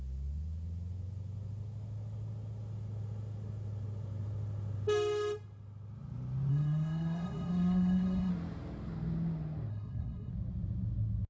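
1969 International Harvester Loadstar 1700 truck engine running steadily as it approaches; about five seconds in the truck's horn gives one short toot, the loudest sound. The engine note then rises and falls as the truck pulls past, and the sound cuts off suddenly just before the end.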